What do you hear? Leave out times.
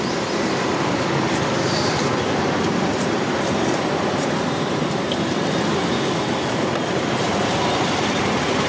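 Batter-coated brinjal bajji deep-frying in a wide iron kadai of hot oil: a steady sizzle, over a continuous low rumble.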